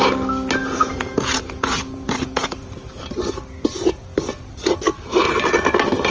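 Food being scraped and cut: irregular rasping strokes and sharp clicks of a blade working on food.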